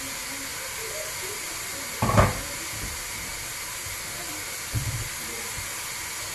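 Steady hiss of a lit gas stove burner, with a short muffled thump about two seconds in and a fainter one about four and a half seconds in.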